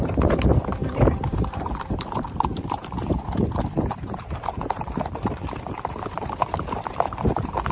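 Hoofbeats of Icelandic horses moving fast on a gravel track, a rapid, irregular patter of many hooves, over a steady low rush of wind.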